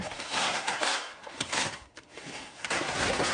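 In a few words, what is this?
boxes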